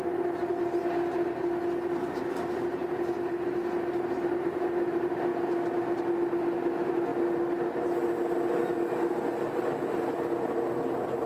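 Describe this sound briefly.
Onboard running sound of a Tobu 20000 series subway train between stations in the tunnel: a steady rumble of wheels on rail and car body.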